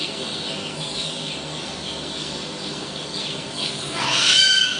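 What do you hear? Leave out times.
Birds chirping steadily in the background.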